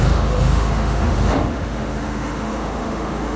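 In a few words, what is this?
skid steer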